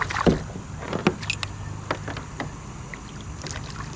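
Scattered sharp clicks and knocks of fishing tackle and the kayak hull as a hooked smallmouth bass is fought and reeled in to the kayak.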